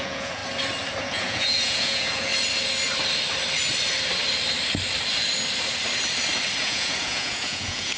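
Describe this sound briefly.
Amtrak passenger train led by GE P42DC diesel locomotives, with a Siemens Charger trailing, approaching and passing.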